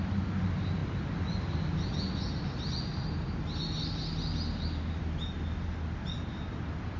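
A small bird chirping in several short, rapid trilled phrases, then two single chirps, over a steady low hum.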